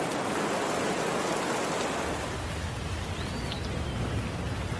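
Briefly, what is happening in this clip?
Steady rush of flowing water: a stream.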